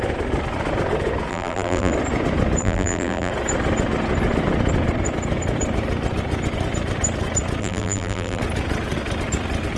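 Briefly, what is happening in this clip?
Off-road motorcycle engine running and revving up and down.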